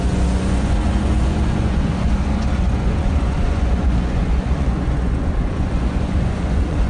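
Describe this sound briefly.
1973 Porsche 911T's air-cooled flat-six engine pulling on the road at around 3,000 rpm, heard from the driver's seat.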